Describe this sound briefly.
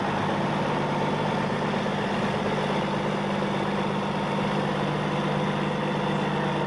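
An engine idling steadily.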